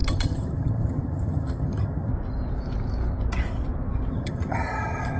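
Eating clatter: chopsticks clicking against melamine bowls and a frying pan of ramen, with two sharp clicks just after the start, and a short squeaky sound near the end.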